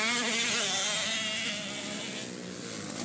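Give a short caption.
Several motocross dirt bikes racing on a dirt track, their engines revving up and down in pitch as they accelerate out of corners and back off, several at once.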